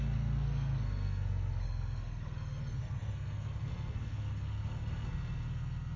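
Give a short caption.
Heavy diesel engine of earthmoving machinery running steadily, with a deep low hum.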